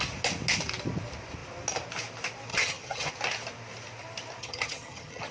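Small hard plastic toy dishes and kitchen pieces knocking and clattering against each other as they are handled, with the crinkle of clear plastic packaging: irregular sharp clicks, a few in quick succession.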